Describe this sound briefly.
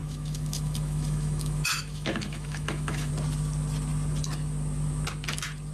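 Scattered light metallic clicks and clinks of small engine parts being handled as a Taipan Tyro model diesel engine is hand-dismantled: its propeller nut, washer and propeller coming off. A few louder knocks stand out among them.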